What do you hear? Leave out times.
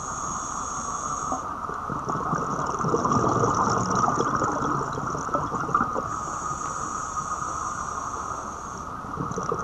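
Scuba diver breathing through a regulator underwater.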